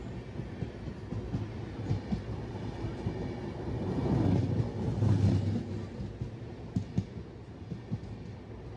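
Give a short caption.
Passenger train's coaches running past close by on the adjacent track.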